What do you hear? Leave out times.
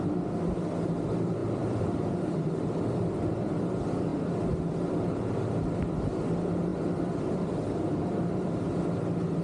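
Twin Yamaha 250 V6 outboard motors running steadily with the boat under way: a constant low engine drone with a rushing haze over it, level throughout.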